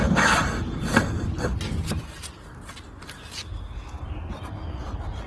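Rustling handling noises with a sharp click about a second in, dying down to faint low room noise after about two seconds.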